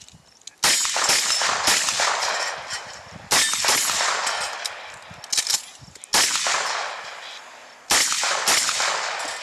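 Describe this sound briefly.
Rifle fired in rapid strings of shots with short pauses between them, each string trailing off, mixed with the clang and ring of bullets striking steel targets.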